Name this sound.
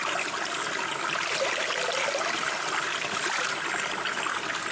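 pouring water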